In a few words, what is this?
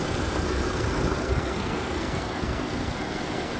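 car engine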